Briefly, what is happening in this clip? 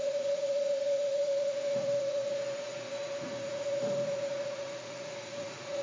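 Wet/dry shop vacuum extracting dust through a hose from an electric orbital wall sander, running steadily with a constant motor whine over a wide hiss.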